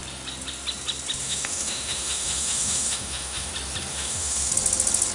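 Bush-crickets stridulating: high buzzing trills that stop and start, with a fast series of short ticks, about five a second, through the first half. A low steady hum runs underneath.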